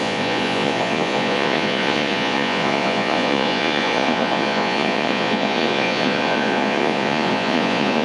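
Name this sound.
passing train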